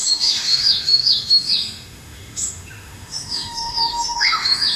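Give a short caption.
A songbird singing in three phrases of rapid, repeated high chirps, with short pauses between the phrases.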